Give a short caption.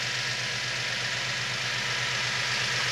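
1957 Krupp V 10 diesel locomotive running with a train as it approaches: a steady engine drone that grows gradually louder.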